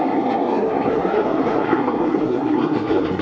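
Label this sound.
roller coaster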